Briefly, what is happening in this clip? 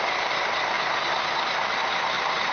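A bus's engine running at idle.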